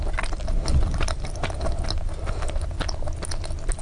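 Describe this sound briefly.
Close-miked chewing and biting of a Lotus cube pie, flaky pastry with a cookie-crumb topping, crunching in many small crisp clicks.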